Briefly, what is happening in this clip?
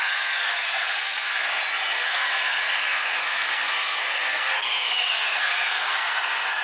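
Old Skilsaw circular saw fitted with a fine finish blade, cutting through a sheet of wall paneling.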